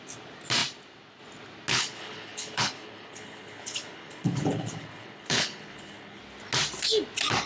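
Basketball bouncing on pavement: a series of sharp single slaps at irregular intervals, about six in all, with a duller thud near the middle.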